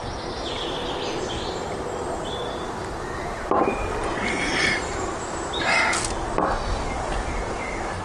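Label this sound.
paper and foil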